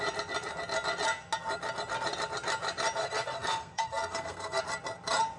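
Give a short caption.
Fresh 7018 cap weld on steel plate being cleaned of slag by hand.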